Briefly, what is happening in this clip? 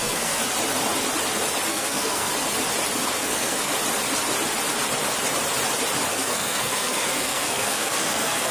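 A creek's small cascade of water running over rocks.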